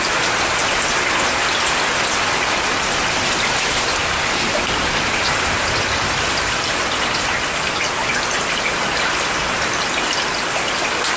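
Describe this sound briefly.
Steady heavy rain falling, with a few sharper drop hits standing out here and there.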